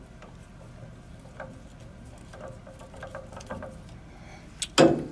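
Light clicks and scrapes of a screwdriver working the retaining screw of a wiring plug on a boiler's gas valve, then one sharp, louder clack near the end.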